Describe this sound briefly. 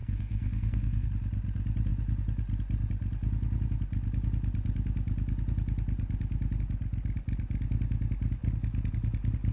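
Honda VTR's V-twin engine idling steadily through aftermarket Martin exhaust silencers.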